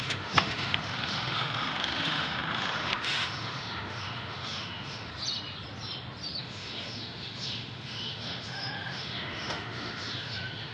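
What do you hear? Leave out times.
Small birds chirping, many short calls throughout.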